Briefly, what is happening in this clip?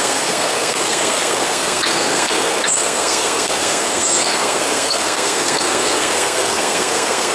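Woodland ambience: a steady high insect whine.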